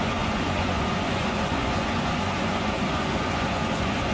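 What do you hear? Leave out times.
Steady, loud whirring hum of a fan or motor running without change.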